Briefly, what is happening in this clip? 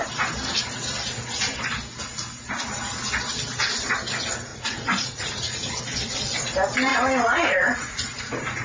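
Water from a handheld shower sprayer running over hair into a bathtub, a steady hiss of spray throughout, as bleached hair is rinsed. Voices talk over it for much of the time.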